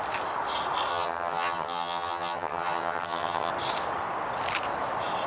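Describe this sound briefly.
Stick being drawn along a fixed knife blade, shaving curls off the wood to make a feather stick.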